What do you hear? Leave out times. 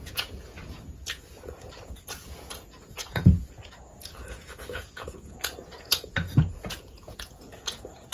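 Close-miked eating sounds: wet chewing, lip smacks and the squish of rice and curry being mixed and scooped by hand, a busy run of irregular clicks.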